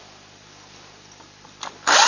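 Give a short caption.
Cordless drill drilling out the rivets that hold the caps on snowmobile bogie wheels, in four runs of a steady whine, the last dipping briefly in pitch.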